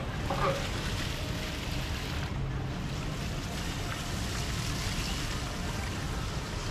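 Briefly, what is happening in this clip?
Wind buffeting the microphone of a moving bike camera.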